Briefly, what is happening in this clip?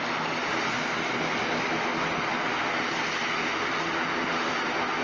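ATR42-600's twin Pratt & Whitney PW127 turboprop engines running at taxi power: a steady turbine whine over an even propeller drone.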